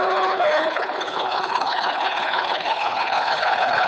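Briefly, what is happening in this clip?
Model Class 25 diesel locomotive running with a DCC sound decoder through a small speaker.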